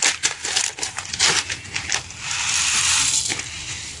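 Small plastic bag of foam beads crinkling as the beads are shaken out into a bowl: scattered faint crackles, with a steadier rustle for about a second past the middle.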